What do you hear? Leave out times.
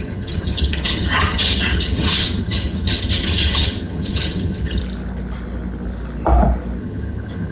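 Hands squeezing and mixing wet chopped meat in a stainless steel bowl: irregular wet squelches and smacks, with a few sharper knocks against the bowl.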